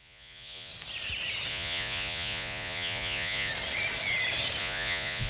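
Small birds chirping in short, quick, rising and falling notes over a low background hiss, with a faint steady high tone under them. It fades in over the first second, and a couple of low thumps come near the end.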